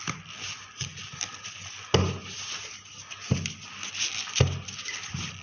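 Large taro (arbi) leaves rustling and crinkling as they are folded over by hand, with three dull thumps as the bundle is handled.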